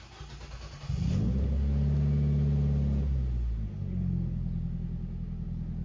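Nissan March's 1.6-litre 16-valve four-cylinder engine being started: the starter cranks for about a second, the engine catches, flares up in revs, and settles to a steady idle about four seconds in. It is the first start with a newly fitted fuel pump, replacing a clogged one that made the engine misfire near 4,000 rpm.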